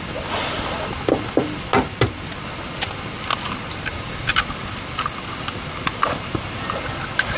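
Sharp clicks and knocks of cooking handling at a portable gas stove, as oil is poured into a frying pan and an egg is cracked in. A cluster of knocks comes about one to two seconds in, the loudest about one and a half seconds in, then lighter scattered ticks follow.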